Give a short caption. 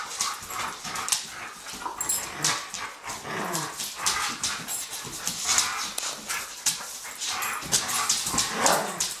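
Two dogs playing tug-of-war over a rope toy, growling and barking, with claws clicking and scrabbling on a hard floor.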